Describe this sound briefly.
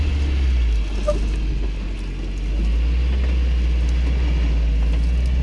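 Lifted Toyota pickup's engine running at low revs while rock crawling, its pitch rising and falling with the throttle. A few sharp knocks come through as the tyres and suspension work over the rocks.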